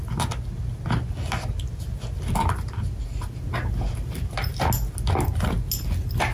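German shorthaired pointer gnawing an air-dried, hair-on pig foot: soft, irregular crunches and chewing clicks, about a dozen in all, as her teeth work the dried skin and bone.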